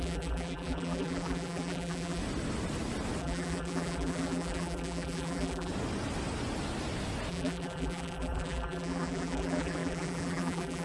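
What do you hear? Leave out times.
Loud, steady roar of a helicopter in flight heard from its open door, rotor and engine noise mixed with wind rushing over the microphone.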